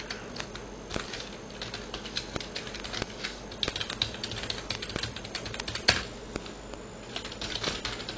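Typing on a computer keyboard: a run of separate key clicks with short pauses, one keystroke a little past halfway louder than the rest.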